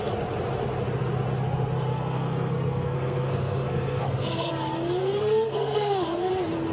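Car engine and road noise heard from inside a moving car at highway speed, a steady drone. About halfway through, a wavering pitched sound rises over it for a few seconds.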